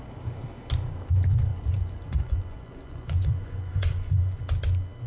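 Typing on a computer keyboard: scattered key clicks at an irregular pace.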